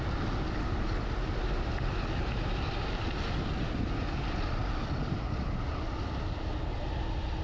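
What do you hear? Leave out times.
Wind rushing over the microphone with tyre rumble as a mountain bike coasts fast downhill.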